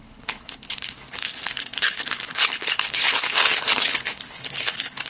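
Foil wrapper of a hockey trading-card pack crinkling and tearing as the pack is opened: an irregular run of crackles that is loudest around the middle and stops just before the end.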